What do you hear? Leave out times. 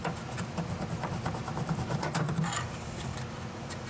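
Hand tools knocking and scraping on metal in an engine bay.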